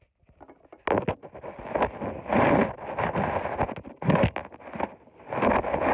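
Cloth rustling and rubbing right against a phone's microphone, with sharp handling knocks, as the phone is jostled by a man's body doing sit-ups. It starts about half a second in and comes in several louder surges.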